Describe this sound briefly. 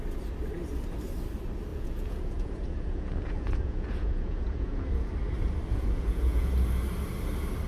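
Town street traffic: car and coach engines running and moving slowly past, with a car horn sounding.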